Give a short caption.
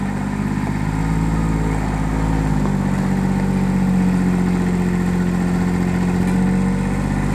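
Mini dumper's engine running steadily, its speed shifting slightly a few times.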